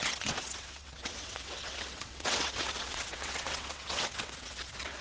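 Dry corn leaves and stalks rustling and crackling in irregular bursts as someone walks through them and handles them.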